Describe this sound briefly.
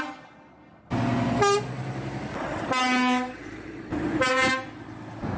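Lorry air horns sounding one after another: a run of short toots and longer blasts of differing pitch, over truck engine noise.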